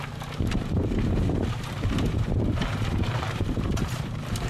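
Wind buffeting the microphone in uneven gusts, with a low rumble underneath.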